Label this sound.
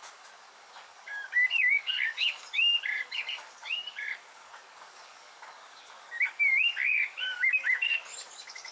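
songbird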